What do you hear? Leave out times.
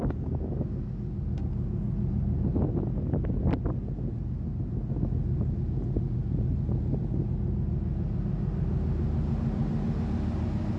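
Steady low rumble of a cargo ship's diesel engine and exhaust under way at sea, with wind buffeting the microphone.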